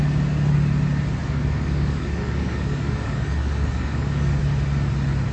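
A steady low mechanical hum that swells near the start and again towards the end.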